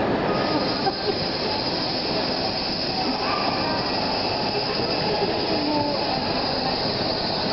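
A video's soundtrack played over a hall's loudspeakers: a steady noisy wash with scattered short squeaks, and two brief knocks about a second in.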